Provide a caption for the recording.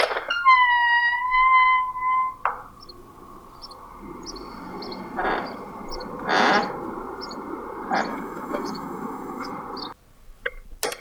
Sound effects > Objects / House appliances
Our balcony door opening and closing